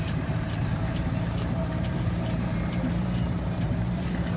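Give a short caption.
An engine running steadily at a constant speed.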